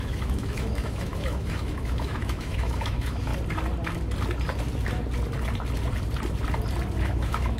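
Small fountain trickling and splashing steadily into a pond, a continuous patter of falling water.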